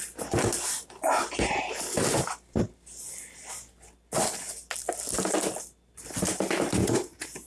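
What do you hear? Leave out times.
Clear plastic packaging bag crinkling and cardboard box rustling in short, irregular bursts as a new toaster is lifted out of its box and handled in its wrapping.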